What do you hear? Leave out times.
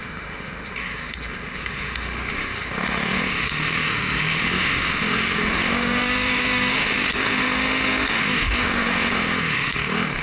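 Dirt bike engine running, its pitch rising and falling as the throttle is rolled on and off, with scattered sharp clicks and knocks from the bike on a rocky dirt trail.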